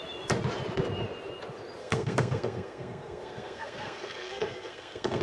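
Aerial firework shells bursting: several sharp reports, the loudest about half a second and one and a half seconds in and a cluster near the end, each trailing off into a low rumble.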